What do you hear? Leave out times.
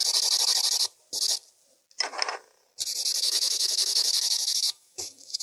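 Nail buffer block rubbing rapidly back and forth over a chrome-powdered gel nail tip, scuffing the shiny surface so the top coat will stick.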